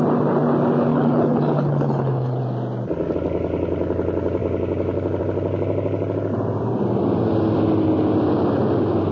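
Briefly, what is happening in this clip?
A vehicle engine running steadily with a deep drone.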